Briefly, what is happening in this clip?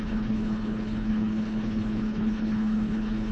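Steady mechanical hum with a constant low drone, like a motor or fan running.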